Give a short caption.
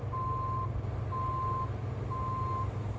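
Low wind rumble.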